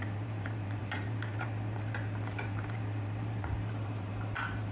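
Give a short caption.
A pit bull terrier chewing a chew toy.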